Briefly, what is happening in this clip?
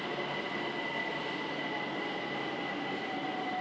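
Metro train pulling into the station and slowing to a stop, with steady rolling noise throughout.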